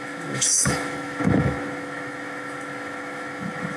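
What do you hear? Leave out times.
Short clusters of clicks and taps from a computer keyboard and mouse, over a steady electrical hum.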